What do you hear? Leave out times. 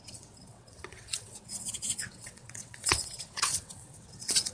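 Close rustling and scraping on the phone's microphone as leaves, twigs and a kitten's fur brush against it: irregular crackles and soft scratches, a handful of them sharper.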